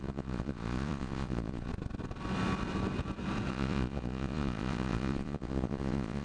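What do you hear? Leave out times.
Motorcycle engine running at steady cruising speed under a heavy rush of wind and road noise.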